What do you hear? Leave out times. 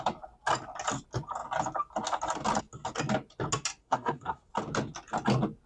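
Plastic parts and wiring being handled inside an opened CD changer as a cable connector is worked loose: a busy run of irregular clicks, rattles and scrapes.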